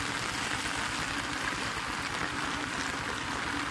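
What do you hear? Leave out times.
Steady hiss of rain and moving floodwater, with splashing from legs wading through it.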